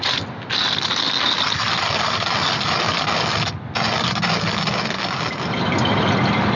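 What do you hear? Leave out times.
Small clicks, clatters and rattles of camping cookware and gear being handled while coffee is made.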